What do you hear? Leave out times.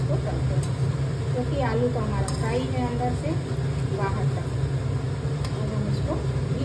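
Kitchen chimney (range hood) fan running with a steady low hum, over the fainter sizzle of bread rolls deep-frying in hot mustard oil.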